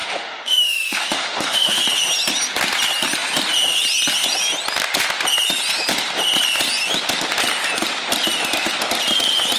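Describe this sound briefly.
Long strings of rapid shots from a suppressed short-barrelled 5.56 AR-15 (Spike's Tactical Compressor), with a few brief breaks between strings.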